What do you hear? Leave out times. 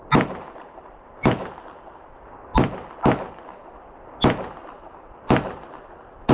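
Handgun fired in a rapid string.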